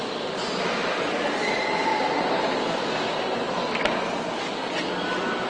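Steady ambience of a large museum hall: an indistinct murmur of visitors' voices and echoing room noise, with a brief click about three and a half seconds in.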